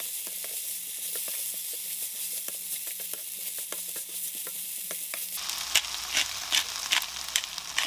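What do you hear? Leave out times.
Pineapple fried rice sizzling in a nonstick frying pan, stirred with a wooden spatula that scrapes and taps against the pan.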